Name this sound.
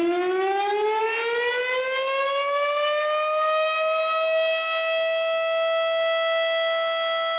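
warning siren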